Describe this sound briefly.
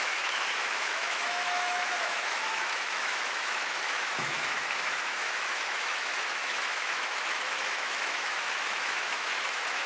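Concert-hall audience applauding.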